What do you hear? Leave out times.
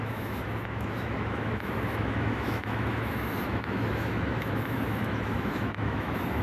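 Loud, steady road traffic noise with several vehicles passing by one after another.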